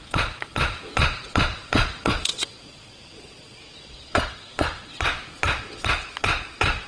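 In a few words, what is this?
wood chisel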